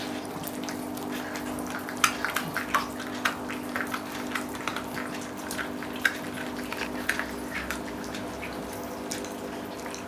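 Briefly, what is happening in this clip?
Small dogs gnawing raw oxtail bones: irregular wet clicks and sharp cracks of teeth on bone and meat.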